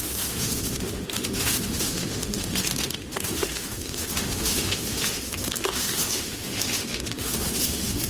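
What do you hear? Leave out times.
Smooth, rounded beach pebbles clicking and clattering against each other in irregular handfuls as a hand sifts through them, over a steady low rumble of wind on the microphone.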